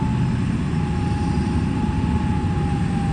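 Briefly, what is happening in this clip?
XCMG rigid mining dump truck driving by under load: a steady low engine rumble with a thin whine above it that slowly falls in pitch as the truck moves away.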